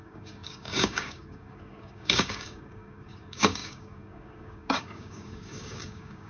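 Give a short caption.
A kitchen knife chopping celery stalks on a wooden cutting board.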